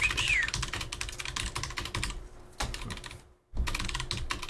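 Typing on a computer keyboard: quick irregular runs of key clicks, broken by short pauses about halfway through.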